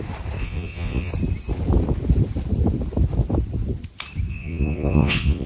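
Wind gusting over the microphone as an uneven low rumble, with two sharp clicks about a second apart near the end.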